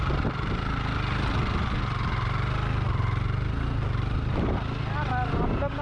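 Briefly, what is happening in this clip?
A motorcycle engine runs steadily under load as the bike rides a dirt trail, with wind rushing on the helmet-mounted microphone.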